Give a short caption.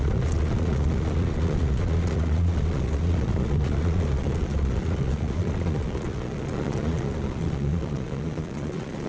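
Steady rain falling.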